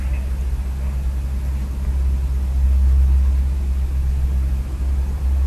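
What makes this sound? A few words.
rumble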